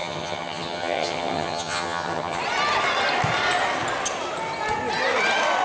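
Basketball game on a hardwood court: sneakers squeaking in short chirps as players cut, a ball bouncing, and players' and spectators' voices in a large hall, loudest near the end.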